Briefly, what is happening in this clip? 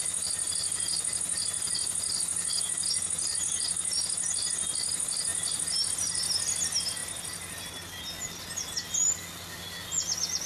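Insects and birds calling outdoors.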